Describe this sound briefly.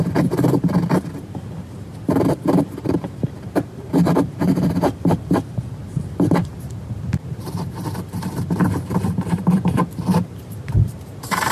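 Pencil sketching on paper.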